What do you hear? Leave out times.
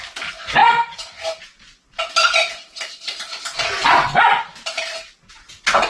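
Dogs barking repeatedly in short volleys.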